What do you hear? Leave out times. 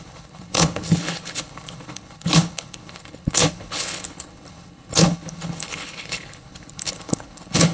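Cloud slime thickened with expanding instant snow being kneaded and stretched by hand.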